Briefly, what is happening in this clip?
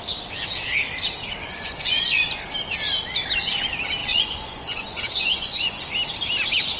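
Many birds singing and calling together, a dense chorus of short high chirps and trills.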